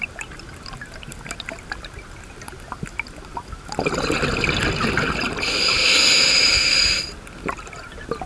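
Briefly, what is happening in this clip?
Scuba diver breathing through a regulator underwater.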